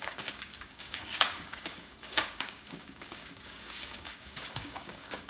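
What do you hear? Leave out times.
Crinkling and tearing of a USPS Priority Mail envelope being pulled open by hand, with irregular sharp crackles.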